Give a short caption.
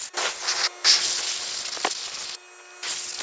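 Compressed air from an air-compressor hose hissing in several bursts with short breaks, blowing carbon buildup out of an electric golf cart motor's armature and housing.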